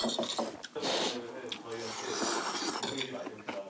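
Spoons and chopsticks clinking against ceramic bowls as people eat soup, with many small clicks and a short rush of noise about a second in.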